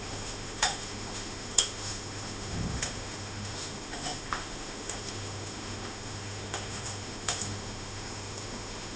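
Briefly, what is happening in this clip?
Wooden spoon stirring ground coconut and garam masala into mutton in a pressure-cooker pot, with a steady sizzle of frying.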